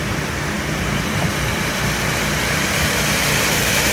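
Chrysler minivan driving slowly through a flooded street toward the microphone: its engine runs under the wash of tyres pushing through standing water, which grows steadily louder as it nears. A short knock comes just before the end.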